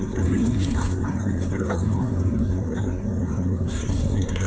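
Hot pho broth poured from a ladle into a bowl, with a few faint clicks of the ladle, over a steady low hum.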